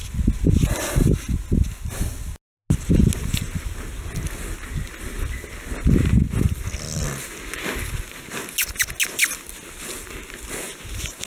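Horses feeding at round hay bales: irregular low rustles and thumps from the horses as they move and eat, with a quick run of short high squeaks about eight and a half seconds in.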